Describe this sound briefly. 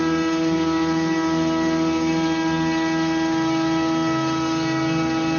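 Turnigy G-46 brushless motor spinning a propeller on a thrust test stand: a loud, steady whine held at one pitch.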